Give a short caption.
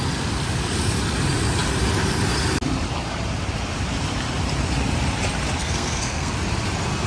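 Road traffic: a steady wash of engines and tyres.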